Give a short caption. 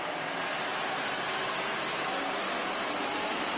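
Road traffic.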